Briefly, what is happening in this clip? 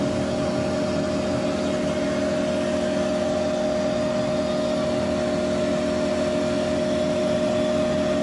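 Laser cutting machine running while it cuts a phone back-film sheet: a steady mechanical hum with a constant mid-pitched whine over it.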